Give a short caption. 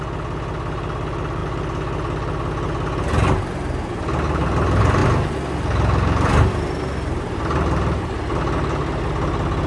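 Little Boy mini tractor's engine idling steadily.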